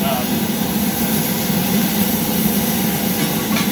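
A glass furnace's gas burner running with a steady low roar.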